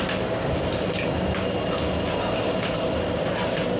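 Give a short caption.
Eating by hand: fingers mixing rice on a steel plate, with wet squishing and light clicks against the metal over a steady background hiss.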